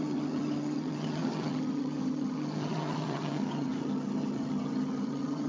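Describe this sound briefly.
Race car's engine heard from inside the cabin, pulling hard on track with a steadily climbing note.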